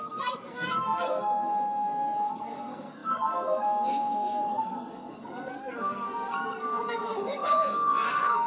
Am Markt, Hameln, Germany PIED PIPER CHIMES PLAY (Rattenfänger Glockenspiel) - PIED PIPER CHIMES PLAY (Rattenfänger Glockenspiel)
Sound Recording of "PIED PIPER CHIMES PLAY" (Rattenfänger Glockenspiel) in the center of Hameln every morning. Tourist attraction based of history of Hameln and Pied Piper story with rats. These bells represent part of the story. In the sound recording is heard the performance of bells & pied piper flute.
Recorded with my first recorder ZOOM H4n PRO
External Binaural Microphones